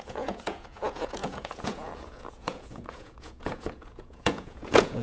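Hands handling a hard plastic clipper case and the items inside it: scattered clicks, scrapes and light rustling, with a few sharper knocks in the last two seconds.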